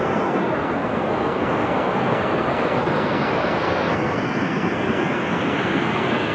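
Steady rushing roar of water from waterfalls and rapids.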